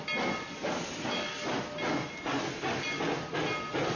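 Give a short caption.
Steam locomotive, a Baldwin 2-8-2, hissing loudly as it vents steam.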